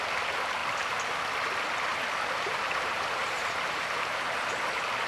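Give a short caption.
The shallow River Usk running steadily over stones in a riffle.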